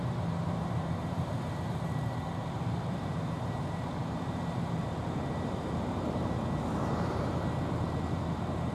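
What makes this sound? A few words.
vehicle noise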